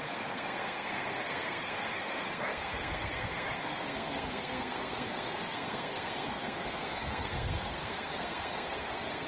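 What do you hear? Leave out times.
Swollen river rushing in high water.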